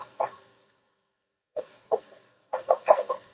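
Popcorn kernels popping in hot oil in an enamelled cast-iron pot. A few scattered pops, a near-quiet second, then the pops come quicker near the end.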